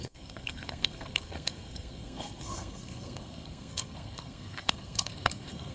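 Someone eating a cooked chicken leg: chewing and biting the meat, with scattered sharp clicks and smacks of the mouth over a faint steady hiss.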